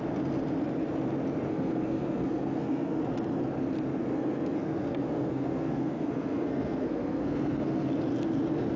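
Steady cabin noise of a Boeing 737-700 in flight, heard from a window seat over the wing: a constant roar of engine and airflow with a strong low hum.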